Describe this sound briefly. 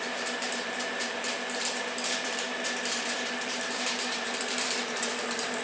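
Metal lathe boring out a spinning nut blank with a boring bar: the steady gear hum and whine of the lathe under a continual crackle of the cut.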